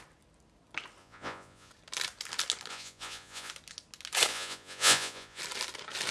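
A kraft-paper envelope and plastic wrapping crinkling and rustling in irregular bursts as a parcel is opened by hand, loudest about four and a half seconds in.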